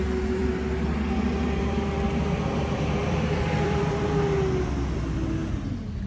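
A passing engine: a loud, steady drone that sinks slightly in pitch and fades out near the end, as a vehicle goes by.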